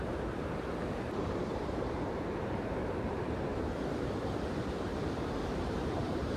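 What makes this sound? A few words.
stream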